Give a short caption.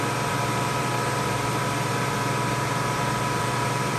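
Sullair oil-flooded rotary screw air compressor (150–200 hp) running steadily: a loud constant drone with a deep hum and two steady whine tones that come in.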